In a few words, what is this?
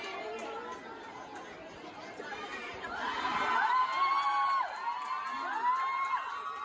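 crowd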